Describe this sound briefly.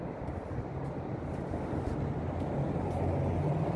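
Street traffic.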